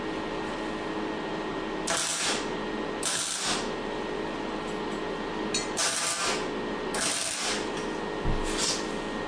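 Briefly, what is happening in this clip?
Arc welding on steel tubing.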